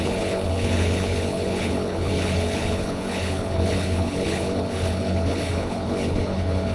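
Pulsed fibre laser cleaning head ablating paint and putty off a steel car panel: a steady hiss over a constant low machine hum.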